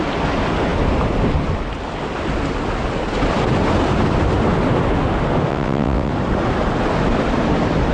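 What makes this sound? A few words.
waves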